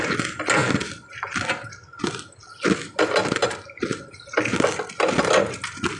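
Short, irregular wet crunches and squishes of melting freezer-frost ice.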